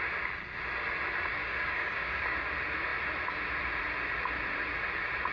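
Realistic DX-100 shortwave receiver tuned to the WWV time signal on 15 MHz: a steady shortwave hiss with the station's short, high seconds tick once every second.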